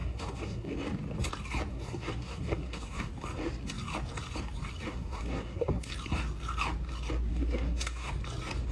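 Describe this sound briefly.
Freezer frost being chewed and crunched, with a metal spoon scraping and scooping frost out of a glass dish. The sound is a dense, irregular crackle of small crunches throughout, with a few sharper crunches standing out.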